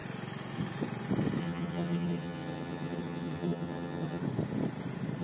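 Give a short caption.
Engine and road noise of a vehicle driving along, with wind gusting on the microphone.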